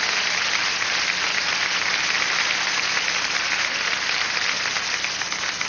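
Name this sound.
audience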